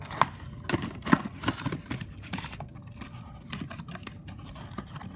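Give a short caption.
Cardboard packaging rustling, scraping and crackling as hands open an oil filter box and take the filter out. The noises come in irregular bursts of sharp snaps.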